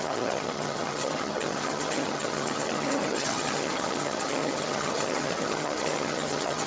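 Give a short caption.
RISO 9050 printer running a print job: a steady, rapid clatter of sheets feeding through and stacking in the finisher, over a steady whine from the machine.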